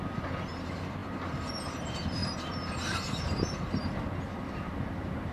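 Diesel engines of a Cat 320C excavator and a Cat D400E articulated dump truck running steadily as the excavator swings its empty bucket back from the truck. High-pitched metal squeals and creaks come in bursts between about one and three and a half seconds in.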